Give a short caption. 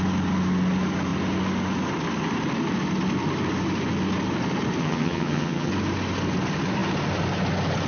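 Kubota DC70 combine harvester running steadily while cutting and threshing rice: a loud, even drone of its diesel engine and threshing machinery, with a constant low hum.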